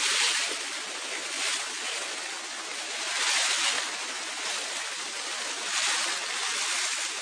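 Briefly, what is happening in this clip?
Armfuls of dry, leafy branches rustling as they are lifted and laid onto a lean-to shelter frame.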